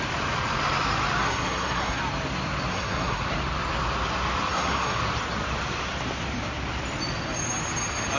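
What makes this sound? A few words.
street traffic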